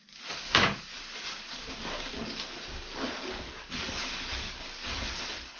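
Plastic wrapping rustling and cardboard scraping while a wrapped white plastic enclosure part is lifted out of a large cardboard box. A sharp knock comes about half a second in.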